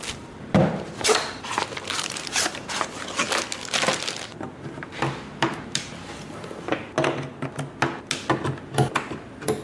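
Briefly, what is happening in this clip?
Plastic packaging bags crinkling and rustling as equipment is unwrapped, in irregular bursts with some tearing. Occasional dull thuds as the gear is handled and set down.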